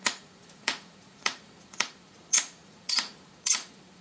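High-voltage Jacob's ladder (traveling arc) driven by a ZVS flyback driver, snapping with sharp electrical cracks at an even rhythm of a little under two a second, each crack a fresh arc striking across the rods. The cracks get louder in the second half, over a faint steady low hum.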